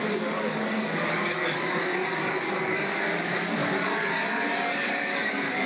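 Engines of historic Grand Prix racing cars at speed on the circuit, their engine notes rising and falling in pitch as they accelerate and change gear.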